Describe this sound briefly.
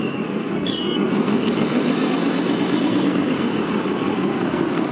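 Servonaut SMX sound module playing a simulated Iveco turbo-diesel truck sound through the small speaker on an RC truck.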